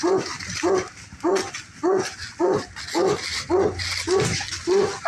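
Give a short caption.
Dogs play-barking.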